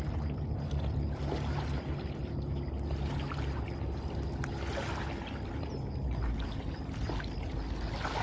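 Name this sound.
lapping water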